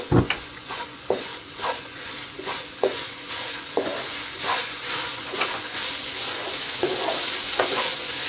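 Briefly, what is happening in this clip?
Minced meat (keema) frying and sizzling in a nonstick frying pan while a wooden spatula stirs it.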